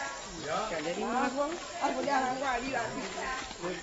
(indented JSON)
{
  "title": "Kamaloea, Suriname - maisakriki - women walking to their fields",
  "date": "2000-05-08 08:06:00",
  "description": "maisakriki - women walking to their fields. They are educated in better ways to grow crops and save the forest (instead of slash and burn)",
  "latitude": "4.21",
  "longitude": "-55.44",
  "altitude": "87",
  "timezone": "America/Paramaribo"
}